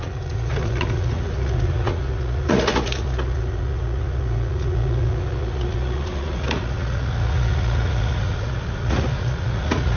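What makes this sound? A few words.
excavator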